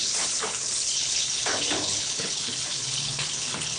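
Brill fillet frying in butter in a pan, a steady sizzling hiss, with a few short scrapes and taps of a slotted spatula as the fillet is lifted and turned.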